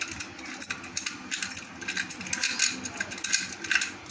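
Round metal padlock being handled and worked in the hands: a quick run of small metallic clicks and rattles.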